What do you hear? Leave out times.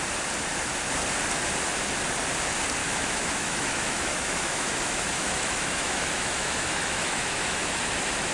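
Mountain river rapids rushing and cascading over granite boulders: a steady, loud rush of white water.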